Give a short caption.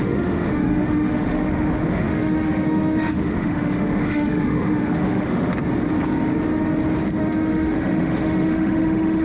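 Tracked feller-buncher with a disc-saw felling head running hard.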